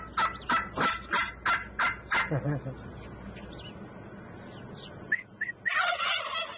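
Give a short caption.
A flock of strutting domestic turkey toms gobbling, calls from several birds overlapping in runs of quick rattling strokes.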